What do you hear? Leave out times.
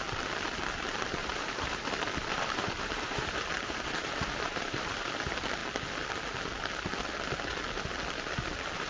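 Heavy rain falling steadily on wet pavement and road, an even hiss.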